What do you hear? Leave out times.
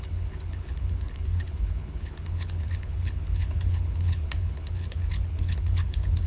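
Irregular light metallic clicks and taps as bolts are fitted by hand into the aluminium plate of a plasma-table torch-holder bracket, over a low rumble.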